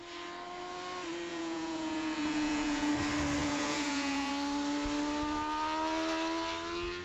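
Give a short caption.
A 1994 Honda CBR600F2's inline-four engine, fitted with a Yoshimura RS3 exhaust, running at a steady high pitch as the bike rides past through a curve.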